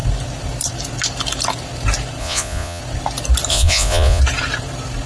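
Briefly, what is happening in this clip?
A plastic spoon stirring a creamy fruit salad in a plastic bowl.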